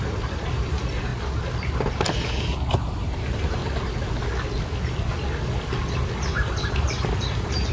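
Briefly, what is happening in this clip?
Gosling peeping.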